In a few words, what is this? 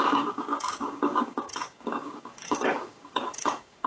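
ratchet wrench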